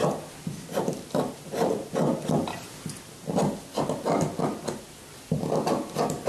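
Honing compound being scraped with a knife and rubbed onto a strop to load it: short, dry scraping strokes, a few each second, with a pause of about a second past the middle.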